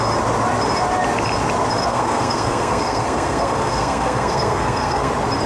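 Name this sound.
cricket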